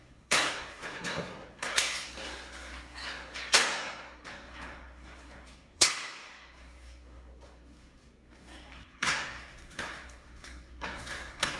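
Metal stepladder being carried and set up: a series of knocks and clanks, each ringing on briefly in a hard hallway. The sharpest knock comes about five and a half seconds in, with a cluster near the end.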